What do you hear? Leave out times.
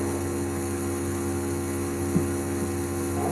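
A steady electrical mains hum, over which high heels tap and scuff on a tiled floor in a dozen or so faint, irregular clicks as the wearer shifts her feet.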